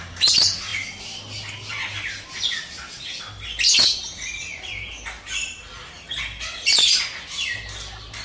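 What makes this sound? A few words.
cockatoo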